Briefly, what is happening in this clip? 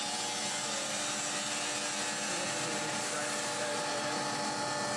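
Surtech TG-8 double-ended bench grinder's three-phase motor starting.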